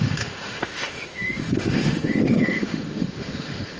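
Short bird chirps over irregular low, dull thumps and rustling of footfalls on grass, the thumps loudest around the middle.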